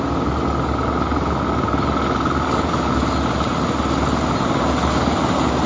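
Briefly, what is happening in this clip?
Engines of several wooden fishing boats running steadily as the boats come in, the drone growing slowly louder as they near.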